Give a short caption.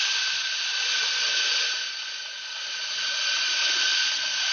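Steady outdoor background hiss, high and even.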